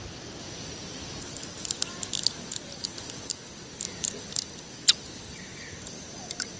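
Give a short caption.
Green peppercorns being stripped from their stalks into a clay bowl of water, making scattered small sharp clicks and plinks.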